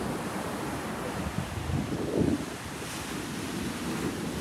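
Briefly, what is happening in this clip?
Ocean surf breaking and washing up a sandy beach, with wind buffeting the microphone.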